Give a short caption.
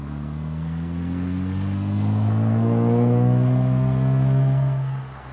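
A motor vehicle's engine revving.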